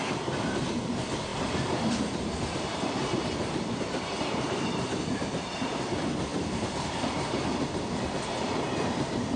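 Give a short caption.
Freight train of container flat wagons, Koki 106 and Koki 107 types among them, rolling past at close range, a loud steady rumble with the wheels clattering over the rail joints.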